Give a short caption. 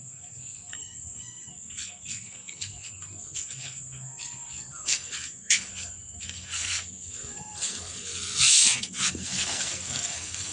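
Steady high-pitched insect drone, with scattered clicks.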